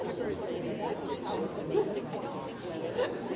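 Indistinct chatter of several people talking at once in a large indoor hall.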